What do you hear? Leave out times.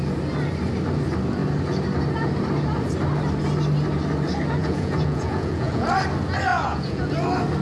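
Steady low rumble and murmur of an outdoor crowd.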